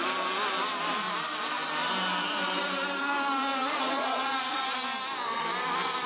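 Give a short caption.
Radio-controlled racing boats running at speed: a high, continuous motor whine from more than one boat, its pitch wavering up and down throughout.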